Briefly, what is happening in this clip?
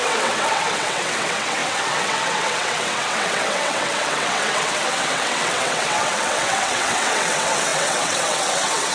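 Outdoor fountain water splashing in a steady hiss, with faint voices of people in the background.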